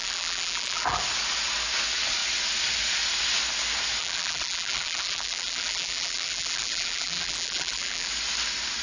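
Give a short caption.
Food sizzling in a hot wok on medium-high heat, a steady frying hiss, as a spatula stirs and tosses it. A few sharp knocks of the spatula against the wok come through.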